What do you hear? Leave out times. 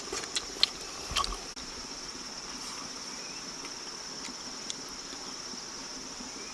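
A steady high drone of insects, with frequent sharp clicks and bursts of rustling from hands and mouths at work on a grilled fish laid on banana leaves.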